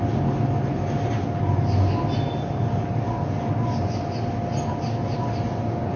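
A pencil shading on drawing paper, a series of faint scratching strokes, over a steady low hum with a constant thin tone.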